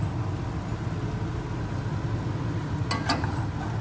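Tomato sauce sizzling in a pan over a steady low rumble, with a utensil stirring it; a click at the start and two sharp clinks against the pan about three seconds in.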